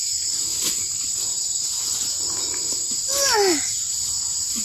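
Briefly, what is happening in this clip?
A steady, high-pitched drone of insects singing.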